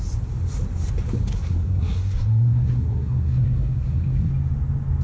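A truck's diesel engine idling with a steady low rumble; its note steps up slightly about two and a half seconds in.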